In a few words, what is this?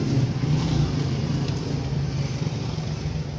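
vehicle engine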